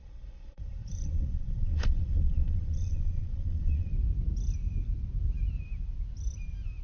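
A golf club strikes the ball once with a sharp click, about one and a half seconds in. A bird calls again and again, about once a second, each call a high note followed by a lower one, over a low steady rumble.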